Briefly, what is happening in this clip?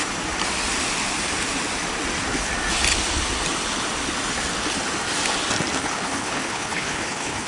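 River water rushing, a steady hiss that steps louder and softer a few times.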